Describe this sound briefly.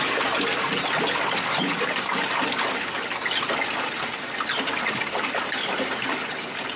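Something poured from a tipped bucket into a metal container on the back of a tractor: a steady pour full of many small ticks.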